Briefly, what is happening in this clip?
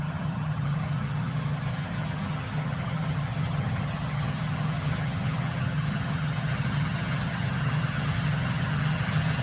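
Brielmaier motor mower's engine running steadily under load as it pushes hay with its front Hill Rake, growing gradually louder as it comes closer.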